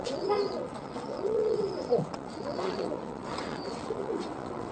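Domestic pigeons cooing, a run of low, rounded coos one after another, with faint high chirps above them.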